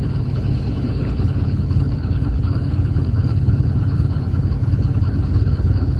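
Coast guard patrol boat's engine running steadily, a low drone heard on board.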